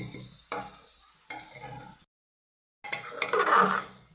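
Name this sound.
spoon stirring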